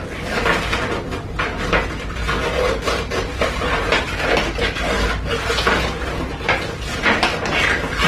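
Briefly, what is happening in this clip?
Scissors snipping through a sheet of construction paper in many short, irregular cuts, with the paper rustling as it is twisted and turned to follow curved, drippy lines.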